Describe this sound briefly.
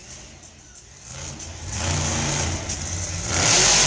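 Monster truck's supercharged V8 engine revving in repeated surges as the truck spins in circles on the arena dirt.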